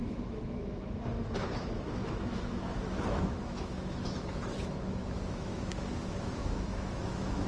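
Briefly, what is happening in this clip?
Downtown Line MRT train pulling into an underground platform, its motors whining and gliding down in pitch as it brakes to a stop.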